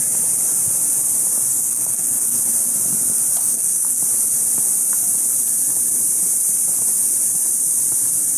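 Steady, high-pitched hiss of a cicada chorus, unbroken and even in level.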